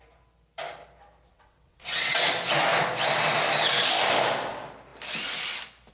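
Cordless drill driving screws out of the clips of a metal door frame in a steel stud wall: one long run of about two and a half seconds starting about two seconds in, then a short second burst.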